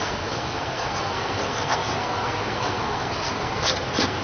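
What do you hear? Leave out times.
Micron fineliner pen scratching across paper in short strokes as words are handwritten.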